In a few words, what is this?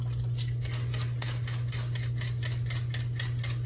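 potato peeler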